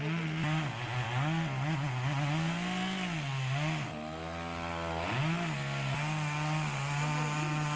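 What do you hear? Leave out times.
Two-stroke chainsaw cutting into the base of a gum tree trunk, running at high revs under load.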